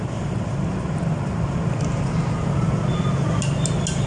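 Steady low hum in a small kitchen while chicken is worked by hand in a glass bowl of egg batter, with a quick run of light clinks near the end.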